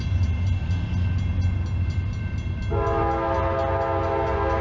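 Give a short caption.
Diesel freight locomotive's multi-tone air horn blowing the grade-crossing signal: two long blasts, a short one and a long one, over a steady low rumble.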